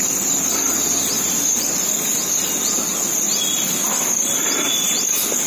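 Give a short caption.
Insects chirring steadily in one high-pitched continuous tone, with a few soft knocks and rustles scattered through.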